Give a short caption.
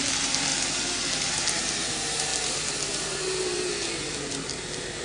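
KATO N-gauge model of a JR Shikoku N2000-series diesel railcar running on TOMIX superelevated curved track: the small electric motor hums.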